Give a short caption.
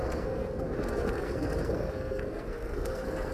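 Mountain bike descending a dirt trail at speed: a steady rush of wind on the camera microphone mixed with the rumble and rattle of tyres and bike over the ground.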